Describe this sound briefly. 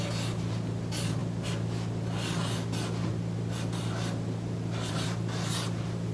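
Felt-tip marker writing on paper: faint, uneven strokes as a word is written out by hand.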